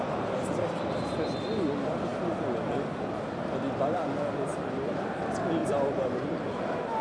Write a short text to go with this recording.
Chanting Football Fans at the Match Cologne vs. Bochum (2:0)